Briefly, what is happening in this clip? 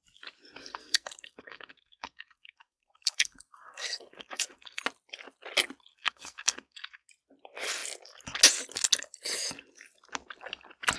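Close-miked chewing of steamed whole Korean zucchini (aehobak): irregular wet mouth clicks and smacks.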